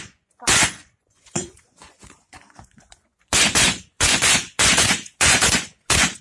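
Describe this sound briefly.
Pistol-caliber carbine firing a stage.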